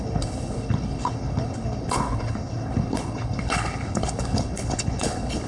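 Pickleball paddles hitting a plastic pickleball during a doubles rally: a series of sharp pops at uneven intervals, some with a brief hollow ring, the loudest near the end.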